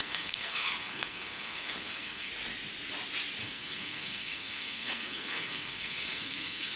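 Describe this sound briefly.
Steady high-pitched hiss.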